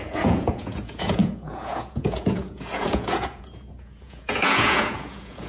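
Cardboard box being cut open with a table knife: short scrapes and rustles of the blade on tape and cardboard, then a louder tearing rasp about four seconds in as a flap is pulled free.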